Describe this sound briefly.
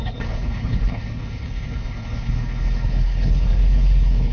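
SUV driving slowly over a rough gravel track, a steady low rumble of engine and tyres heard from inside the vehicle.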